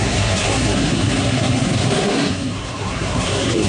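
Big-block V8 of a Chevy Silverado pickup running hard and loud, with a heavy low exhaust rumble that eases off about two and a half seconds in.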